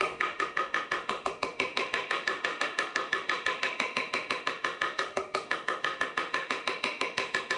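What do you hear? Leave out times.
Chinese cleaver chopping onto a wooden board, each stroke a sharp knock with a ringing metallic tail.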